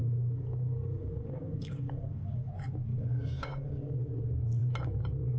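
Close-miked chewing of instant noodles, with a few sharp clicks of a wooden spoon against a ceramic bowl, over a loud steady low hum.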